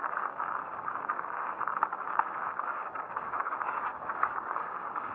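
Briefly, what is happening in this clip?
Mountain bike rolling over a rough trail with patches of snow: steady tyre noise with frequent small rattles and knocks from the bike, picked up through a handlebar-mounted camera.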